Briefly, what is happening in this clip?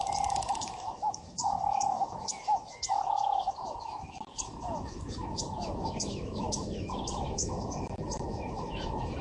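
Birds calling.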